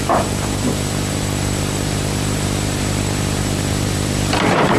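Steady electrical hum and hiss from an old videotape soundtrack. There is a faint brief knock just after the start and a louder short sound near the end.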